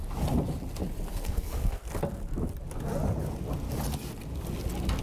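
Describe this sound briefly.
Tarp and stretch-wrapped cardboard box rustling, crinkling and scraping in a pickup truck's bed as the box is handled, with irregular knocks and bumps.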